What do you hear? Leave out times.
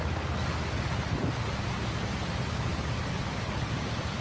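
Steady rushing noise with a fluctuating low rumble: wind buffeting a phone microphone over the hiss of traffic on a flooded street.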